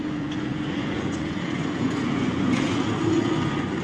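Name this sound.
shutter motor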